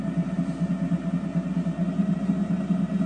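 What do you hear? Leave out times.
EZTone whole-body vibration plate running with a steady low buzzing hum and a fainter higher tone above it.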